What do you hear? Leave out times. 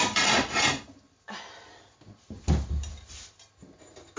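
Clatter and knocks of a wire cooling rack, a glass mixing bowl and a board being handled on a cooker top while a microwaved sponge cake is turned out of the bowl onto the rack. The sound comes in short bursts with silent gaps.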